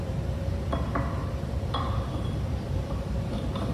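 Paschal candle's pole and holder being set down into a wooden stand: a few light clinks and taps about a second and one and a half seconds in, the last one ringing briefly, with fainter taps near the end.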